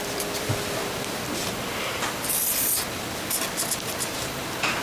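Felt-tip marker drawing on paper in short scratchy strokes, the longest about halfway through.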